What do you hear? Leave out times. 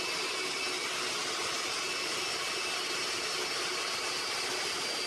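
Boeing 747-400's four Rolls-Royce RB211 turbofans at low taxi power, a steady jet whine over a broad rush of engine noise as the airliner rolls slowly past.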